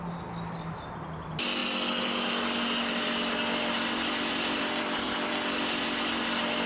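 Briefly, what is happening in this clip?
Pressure washer running steadily.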